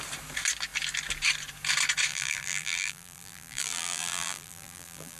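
Small clicks and rattles of things handled inside a car, then a sharp strike about three and a half seconds in followed by a short hiss: a cigarette being lit.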